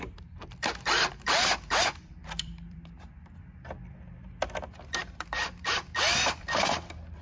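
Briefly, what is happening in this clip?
Power screwdriver backing two screws out of a plastic tow-mirror housing.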